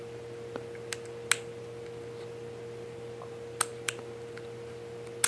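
Small, sharp clicks of parts being worked by hand in a Beretta APX pistol's chassis as a pin and spring are fitted, about six in all, the loudest near the end. A faint steady hum sits underneath.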